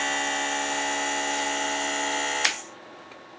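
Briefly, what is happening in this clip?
Omron NE-C801KD compressor nebulizer running with a steady electric hum.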